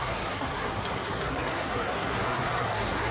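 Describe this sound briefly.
Rain falling steadily, an even hiss with a low rumble underneath.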